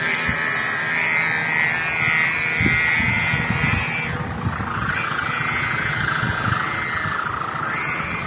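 Kite hummers on the kites overhead droning in the wind: a continuous high buzzing hum whose pitch wavers up and down and sags a little past the middle. A few dull low bumps of wind on the microphone sit underneath.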